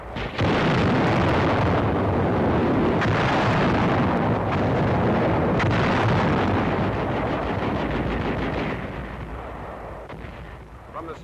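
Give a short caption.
Mortar fire and shell bursts.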